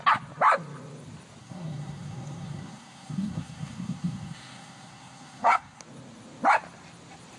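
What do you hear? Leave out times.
A dog barking at its own reflection in a car door.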